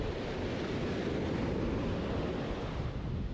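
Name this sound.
ocean surf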